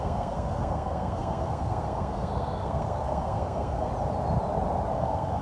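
Steady outdoor ambience at the waterside: an even rushing noise with no distinct events, a couple of light clicks right at the start, and a few faint bird calls in the middle.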